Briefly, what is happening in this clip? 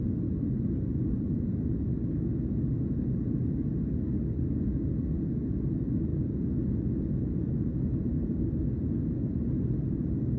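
Steady low rumble of a jet airliner in flight, its engines and airflow heard from inside the cabin.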